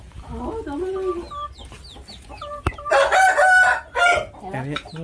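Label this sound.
rooster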